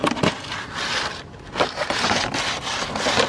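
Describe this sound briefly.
Clear plastic clamshell container being handled and opened: crinkling and scraping of the plastic, with scattered sharp clicks and taps.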